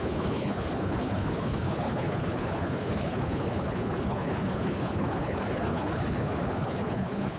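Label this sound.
wind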